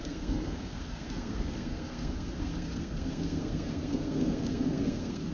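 Steady rain with a low rumble underneath, swelling a little about three and a half to four and a half seconds in.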